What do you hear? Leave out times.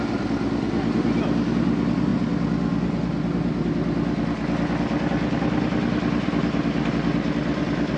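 The 292 straight-six engine of an old GMC P15 step van idling steadily while it warms up after a revival start. It runs a little rough, and the owner suspects the engine is hurt.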